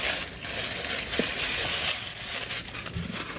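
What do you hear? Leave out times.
Paper napkin rustling and crinkling as it is unfolded and handled.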